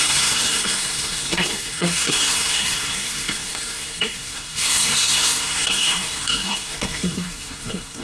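Hot tadka of mustard oil and spices sizzling as it is poured into sambhar in a pressure cooker: a loud hiss that starts suddenly and fades, then surges again about four and a half seconds in as the rest of the spices are scraped in. Metal ladle clicks and scrapes against the iron tawa and cooker through it.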